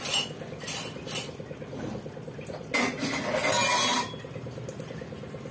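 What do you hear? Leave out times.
Steel dishes and cutlery handled and set down.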